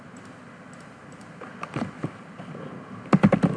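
Computer keyboard typing: a few scattered keystrokes, then a quick run of key clicks about three seconds in, as a web address is typed.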